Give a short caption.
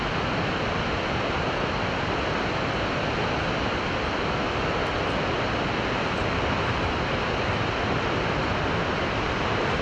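Rjukanfossen, a large waterfall running at full flow, makes a loud, steady, deep rush of falling water that does not let up.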